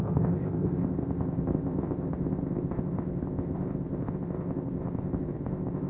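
Steady roar inside a Boeing 747's passenger cabin in flight: the four jet engines and the rush of air past the fuselage, a loud, even, low-pitched noise.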